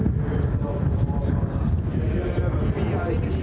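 Wind buffeting the microphone in a steady low rumble, with faint voices of people talking in the background.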